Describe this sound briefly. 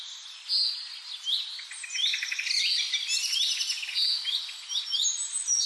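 Several songbirds chirping and singing, short repeated calls overlapping one another.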